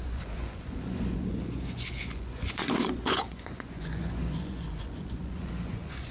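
A small plastic glitter pot being handled and its plastic lid pulled off: a cluster of crackly plastic scraping and clicks, loudest about two and a half seconds in, followed by a few lighter rustles.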